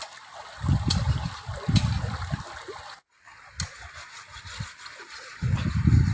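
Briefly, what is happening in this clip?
Shallow stream running over rocks, with splashing and sloshing as a plucked chicken is rinsed and handled in the water. A few dull low bumps come and go throughout.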